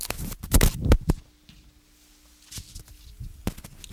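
Handling noise on the microphone: a quick run of loud knocks and crackles, then a faint steady hum with a couple of further clicks near the end.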